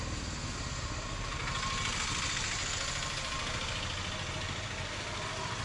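Street traffic: a motor vehicle engine running with a steady low rumble, and a rushing hiss that swells about a second in and fades about three seconds in.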